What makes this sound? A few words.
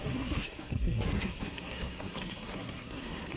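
mountain bike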